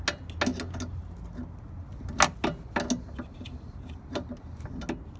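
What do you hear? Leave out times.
Steel wrench clicking on a leveling foot's lock nut as it is tightened in short strokes: irregular sharp metallic clicks, some in quick little runs.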